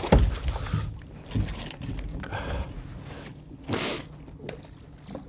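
Scattered knocks, clicks and scrapes of hands-on work with pots and catch on a small fishing boat's deck, with one short, louder rush of noise about four seconds in.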